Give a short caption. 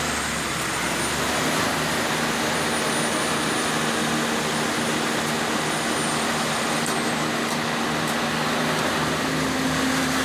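Generator set's Perkins 1106 six-cylinder diesel engine running steadily.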